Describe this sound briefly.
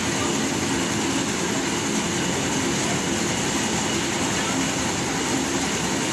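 Corn mill machinery running: the grinder and a wooden shaking sifter grading ground corn into chutes make a loud, steady mechanical din.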